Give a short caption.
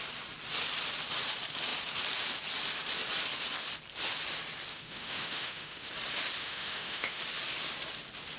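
Thin plastic bags and crumpled newspaper packing rustling and crinkling loudly as hands dig through a cardboard parcel and unwrap parts, with a few brief pauses.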